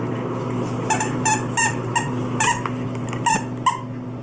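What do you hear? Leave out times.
A squeaky plush dog toy squeaking about twenty times in quick, irregular runs as a puppy chews it, heard from a video playing on a laptop's speakers.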